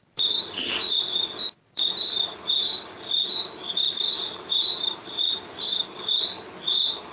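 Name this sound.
insect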